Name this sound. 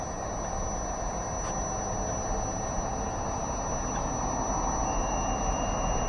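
RC truck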